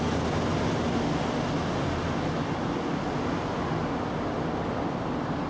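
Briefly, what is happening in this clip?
Steady outdoor background rush of noise that swells and eases a couple of times.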